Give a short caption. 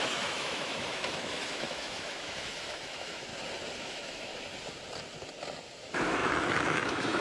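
Steady rushing noise of wind on the microphone.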